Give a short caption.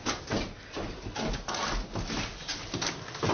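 Irregular footsteps and scuffs on a floor strewn with broken plaster and debris, a run of short crunches and clicks.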